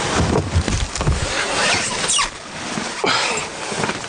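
A person crawling head first into a cramped boat compartment: body and puffer jacket scraping and rubbing against the hull, with thumps in the first second or so and a few short squeaks as he slides in.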